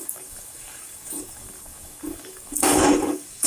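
Metal spatula scraping and knocking against a kadai while turning deep-frying samosas, twice in the last second and a half.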